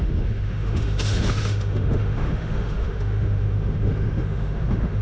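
Outboard motor idling with a steady low hum, under scuffs and knocks from a ladyfish being handled on the boat's fiberglass deck. A brief scraping rush comes about half a second in.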